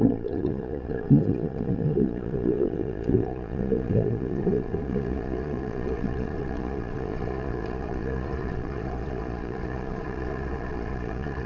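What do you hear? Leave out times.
Underwater ambience in a swimming pool heard by a submerged GoPro.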